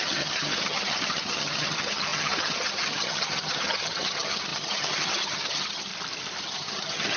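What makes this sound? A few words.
stream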